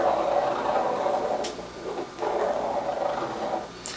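Pen tip scratching across paper as the pen is swept round in a circle, pivoting on a chain of magnets. The scraping runs in two stretches, with a short break about two seconds in.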